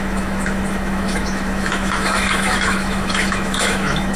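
Water splashing and sloshing in short irregular strokes as a man wades and works his arm in a flooded mud hole, played back through a TV speaker, over a steady hum.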